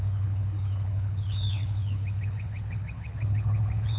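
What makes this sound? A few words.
motor hum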